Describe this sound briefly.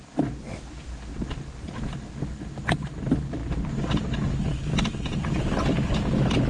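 Mountain bike riding along a dirt forest trail: wind buffeting the camera microphone and tyres rumbling over the ground, with scattered clicks and knocks from the bike over bumps.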